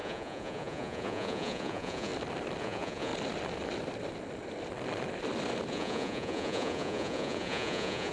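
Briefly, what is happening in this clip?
Steady rush of wind buffeting the microphone of a camera on a road bicycle moving at speed.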